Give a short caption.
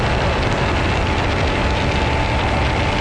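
Wind rushing over the microphone of a motorcycle-mounted camera at about 120 km/h, a steady heavy rumble, with the motorcycle's engine running steadily underneath.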